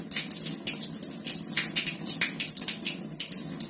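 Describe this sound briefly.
A thin stream of rinse water, driven by CO2 at about 1 bar up a keg's dip tube and out of the tap, splashes steadily onto a tiled floor, with frequent irregular spattering crackles.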